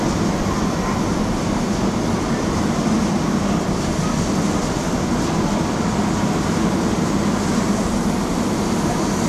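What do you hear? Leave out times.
Large car ferry's machinery running alongside the quay: a steady low rumble and drone.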